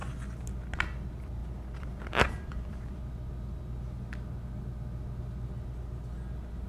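A few short clicks and knocks of a metal valve diaphragm plate and its parts being unscrewed and handled, the loudest about two seconds in, over a steady low hum.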